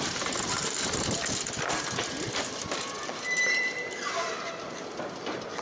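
Outdoor city ambience by the water with scattered knocks and one sharp tap about one and a half seconds in, and a brief high steady tone about three and a half seconds in.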